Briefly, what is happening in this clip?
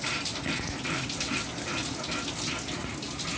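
Steady rain shower falling, a dense patter of drops hitting close by.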